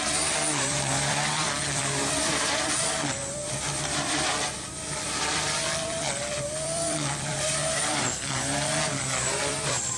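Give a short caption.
Align T-Rex 250 electric micro RC helicopter in aerobatic flight: a steady high whine from its electric motor and gears over the whir of the rotor blades, the pitch and loudness swinging up and down as the blades load and unload through the manoeuvres.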